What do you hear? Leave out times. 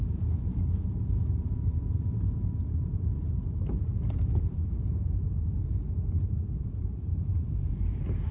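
Steady low rumble of a car driving on a wet road, heard from inside the cabin, with a few faint clicks.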